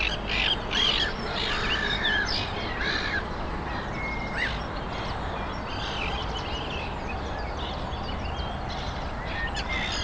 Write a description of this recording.
Stereo recording of mostly black-headed gulls at Mythology park pond. Recorded with Rode NT4 on Sound Devices MixPre 6 II.